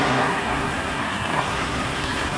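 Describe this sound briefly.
Woodworking saw machines running steadily with a constant hum, broken by a few brief knocks as timber is fed through.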